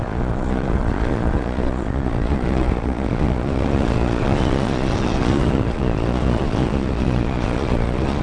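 Steady wind buffeting the microphone of a helmet-mounted camera on a motorcycle moving at road speed: a dense, even rush of low rumbling noise.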